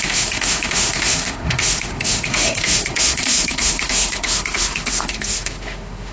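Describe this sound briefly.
Hand-held spray bottle misting liquid onto foliage: a run of rapid spritzes and hiss.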